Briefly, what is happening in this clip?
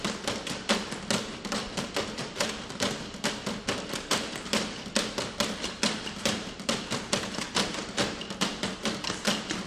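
Live found-object percussion.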